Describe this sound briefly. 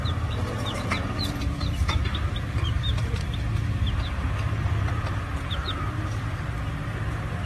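Baby chicks peeping: many short, high, falling chirps.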